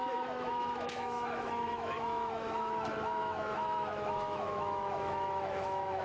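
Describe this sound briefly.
Fire truck sirens heard from inside the cab. One siren's wail slides slowly down in pitch.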